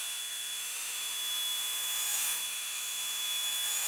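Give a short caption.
Revlon One Step hot-air dryer brush running.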